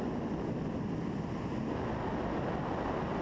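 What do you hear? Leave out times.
Wind rushing over a skydiver's camera microphone.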